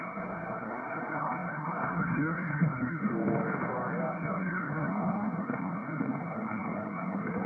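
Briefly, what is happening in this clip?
Shortwave radio reception on the 40-metre band played through a Heil Sound powered speaker: steady static hiss as the receiver is tuned across the band.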